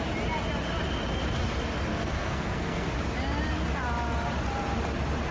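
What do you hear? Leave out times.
Steady low rumble of buses idling at the kerb and passing traffic, with people's voices chatting over it.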